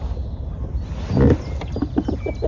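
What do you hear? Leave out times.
Jacket fabric rustling and knocking right against the microphone.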